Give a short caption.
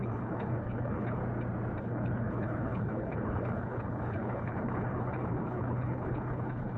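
Volvo FM truck's diesel engine running at low speed, heard from inside the cab as a steady hum with road noise.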